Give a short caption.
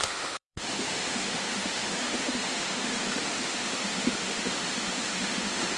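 Forest stream rushing over rocks, a steady even hiss of water.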